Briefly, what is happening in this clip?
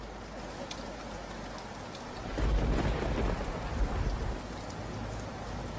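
Thunderstorm.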